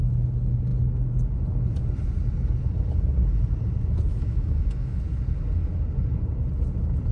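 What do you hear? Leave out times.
Steady low rumble inside a car's cabin as it drives slowly over a snow-covered road: engine and tyre drone, with a few faint ticks.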